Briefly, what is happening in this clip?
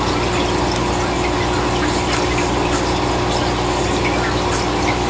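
Aquarium air stones bubbling: a steady rush of air bubbles rising through the tank water, with scattered small pops and drips, over a steady low hum.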